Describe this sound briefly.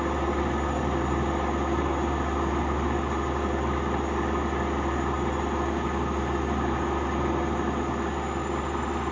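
Plastic film agglomerator running steadily, its motor-driven rotor chopping waste plastic film fed into the drum. A continuous mechanical drone with a low hum and a thin high whine that drifts slightly in pitch.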